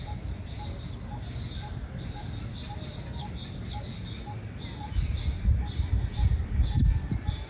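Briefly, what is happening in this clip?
Birds chirping over and over in short, quick, falling high notes.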